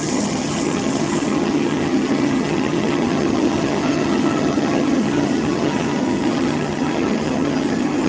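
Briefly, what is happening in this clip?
Freight train of empty container flat wagons passing close by behind a Medway electric locomotive.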